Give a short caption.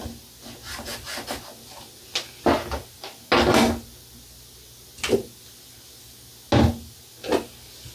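Terry towel rubbing and patting over a safety razor and a badger shaving brush as they are dried, with irregular knocks and clunks of gear being handled.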